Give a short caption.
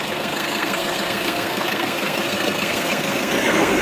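A vehicle running close by.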